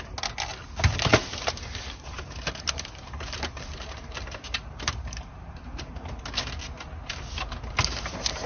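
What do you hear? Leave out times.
Wiring-harness plugs being worked off the back of a Chrysler Crossfire factory CD player: scattered plastic clicks and knocks, with the metal radio case rattling in the hands, over a low steady rumble.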